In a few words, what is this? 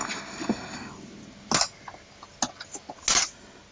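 tool case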